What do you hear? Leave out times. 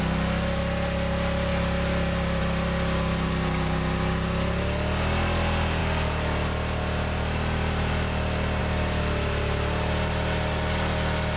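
Polaris RZR Turbo side-by-side engine revving up and held at high revs under load as the stuck machine is driven out of a deep mud rut.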